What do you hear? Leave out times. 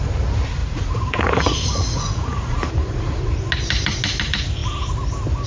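Wooden log rounds being tapped down into a soil floor with a hammer.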